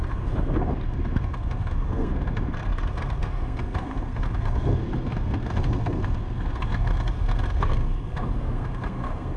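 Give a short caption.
Wind rushing over the microphone of a camera mounted on a moving bicycle, with a steady low rumble from the tyres on the pavement and frequent small rattles and knocks from the bike.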